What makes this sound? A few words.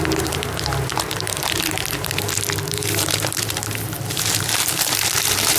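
plastic bag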